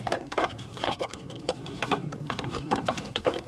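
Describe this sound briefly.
Irregular plastic clicks and taps from a Jeep ZJ's underhood relay box as the wiper relay is pressed back into its socket and the box's plastic cover is handled, about a dozen over a steady low hum.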